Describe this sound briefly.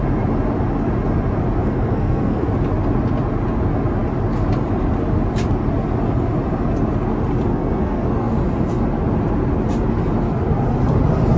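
Airbus A350 airliner cabin at cruise altitude: a steady rushing drone of airflow and engine noise, with a few faint clicks.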